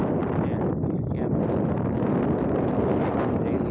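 Wind buffeting the microphone: a steady, loud rumbling noise.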